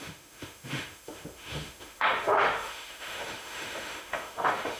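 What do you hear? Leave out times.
Thin aluminum sheet being flexed up and down along a razor-knife score line to break it: loud wobbling, rattling sheet-metal noise in bursts.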